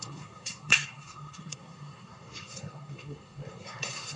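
Steel spoon stirring a crumbly chhena and spice mix in a small stainless steel bowl: soft scraping and scattered light clicks, with one sharp clink of spoon on bowl about a second in. A faint steady low hum runs underneath.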